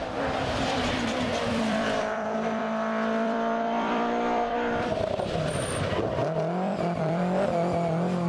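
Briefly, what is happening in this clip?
BMW M3 E30 rally car's four-cylinder engine at full throttle, first heard from the roadside as the car approaches, its pitch climbing and dropping through gear changes and braking.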